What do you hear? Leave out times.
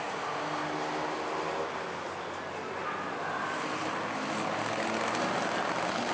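Several car engines running together as a group of cars drives past on a race track.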